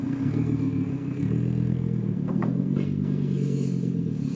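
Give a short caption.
Volvo S70 T5's turbocharged inline-five running loud and raspy through an open downpipe with no exhaust behind the turbo, idling as the car creeps along, its pitch dipping and rising with small throttle changes a few times.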